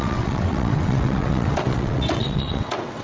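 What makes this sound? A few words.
traffic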